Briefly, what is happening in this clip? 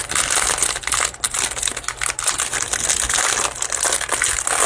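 Plastic wrapper of a trading-card hanger pack crinkling and crackling as gloved hands tear it open and pull it off the stack of cards.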